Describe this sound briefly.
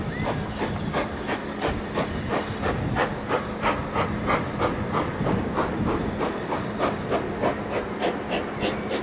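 Steam tank locomotive No. 29, a 0-6-2T, running slowly with its train.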